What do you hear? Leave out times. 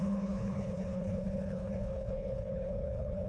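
GEPRC Elegant FPV quadcopter's brushless motors and propellers, a steady high buzzing whine heard from the onboard camera. The pitch holds with small wobbles as the throttle changes.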